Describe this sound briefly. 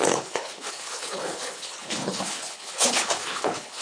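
Six-week-old shar-pei puppies at play: scattered short puppy noises and small clicks and scuffles as they move about.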